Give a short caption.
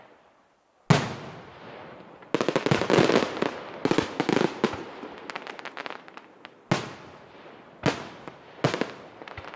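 Aerial firework shells bursting overhead.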